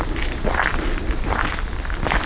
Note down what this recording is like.
“Sunsetsound 2020, Levice” a soundwalk in four movements. Soundwalk in four movements realized in the frame of the project Sunsetsound. Movements 1 & 2: Levice, CN, Italy, Saturday, September 5th, 2020: First movements: start at 5:23 p.m. end at 6:01 p.m. duration 35’29”, Second movement: start at 6:33 p.m. end at 7:21 p.m. duration 48’02”, Total duration of recording: 01:23:05, Movement 3&4: same path as Movements 1&2, Monday December 21st at Winter solstice (for this place solstice will happen at 10:02 a.am.). Third movement: start at 9:11 end at 10:06, total duration 55’ 13”, Fourth movement: start at 10:07 end at 11:03, total duration 55’ 39”, As binaural recording is suggested headphones listening. All paths are associated with synchronized GPS track recorded in the (kmz, kml, gpx) files downloadable here: first path/movement: second path/movement: third& fourth path/movement: